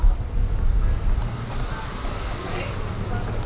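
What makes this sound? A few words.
street noise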